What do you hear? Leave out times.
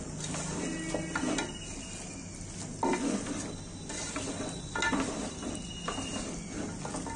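Raw mutton pieces coated in oil and spices being mixed by hand in an aluminium pot: wet squishing and shuffling of the meat, with a few sharper knocks against the pot.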